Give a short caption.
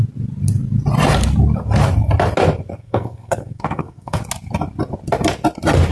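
Handling noise of a computer monitor and its cables on a workbench: an irregular run of clicks, knocks and rustles as the monitor is shifted and a video-cable plug is handled.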